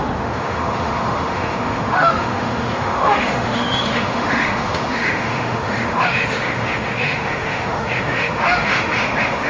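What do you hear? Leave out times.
A large flock of geese honking, with ducks quacking among them: many scattered calls overlapping.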